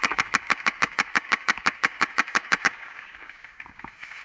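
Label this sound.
paintball gun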